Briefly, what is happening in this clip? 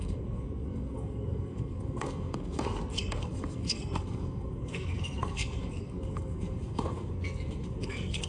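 Tennis rally on a hard court.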